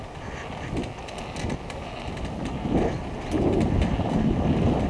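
Wind buffeting the camera's microphone and bicycle tyres rolling on asphalt during a downhill ride, growing louder as speed builds, with a few light clicks and rattles.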